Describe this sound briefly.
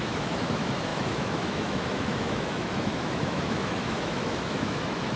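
Steady rush of fast-flowing floodwater, an even roar of torrent noise with no break or change.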